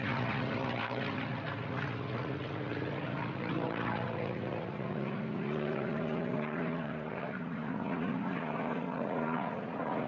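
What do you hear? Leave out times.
P-51D Mustang's supercharged Packard Merlin V-12 engine and propeller running at power in aerobatic flight overhead.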